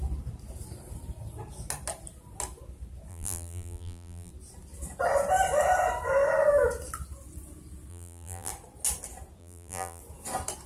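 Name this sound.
rooster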